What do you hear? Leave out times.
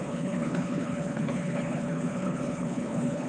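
Heat gun blowing steadily with a constant motor hum and hiss while it shrinks heat-shrink tubing over spliced wires.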